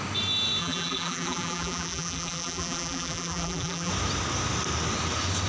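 Steady road traffic noise from cars and trucks passing on a city street, with a brief high-pitched tone about half a second in.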